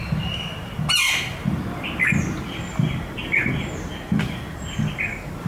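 Birds chirping and calling in short high notes, with one loud harsh burst about half a second in. Underneath come irregular soft splashes as a flameback woodpecker bathes in a small plastic container of water.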